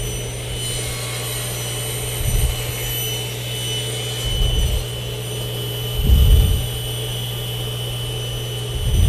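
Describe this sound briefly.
Table saw and shop dust collector running with a steady hum, while the corners of a square wooden blank are crosscut on a sled to make an octagon.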